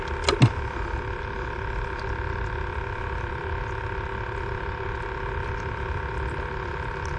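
A steady mechanical hum holding several even tones, with one brief sharp sweep about half a second in.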